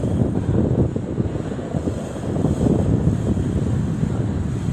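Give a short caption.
Wind buffeting the microphone.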